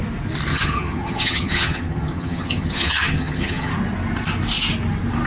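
Small toy cars being handled and pushed along a hard floor: scattered light clicks and short scrapes, the loudest about two and a half seconds in.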